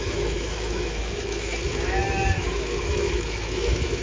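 Sheep-shearing machine running steadily, its handpiece on a flexible drive shaft clipping the fleece off a sheep. A sheep bleats once briefly about two seconds in.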